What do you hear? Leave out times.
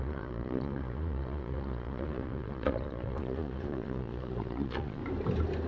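Rush of water and spray off an AC40 foiling racing yacht, with wind on the microphone and a steady low rumble.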